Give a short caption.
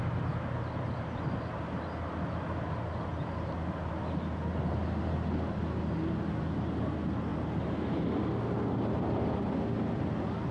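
Airbus A340's four jet engines at takeoff thrust as the airliner accelerates down the runway.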